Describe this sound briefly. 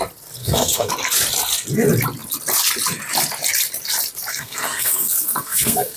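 Water splashing irregularly over the plastic body and tub of a semi-automatic washing machine as it is rinsed down by hand, with scattered knocks and rubbing.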